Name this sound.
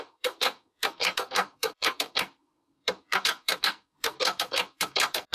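magnetic balls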